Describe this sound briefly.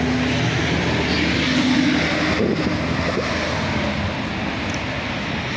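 Steady engine drone with a low hum that holds and shifts slightly in pitch, over an even background hiss.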